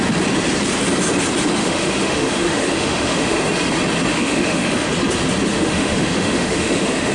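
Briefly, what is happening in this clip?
Freight train of oil tank cars rolling past: a steady rumble of steel wheels on rail with clicking over the rail joints and faint wheel squeal.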